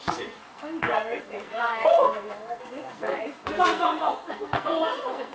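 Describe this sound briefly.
People talking over a basketball game, with about six separate sharp thuds of a basketball bouncing on the court spread through it.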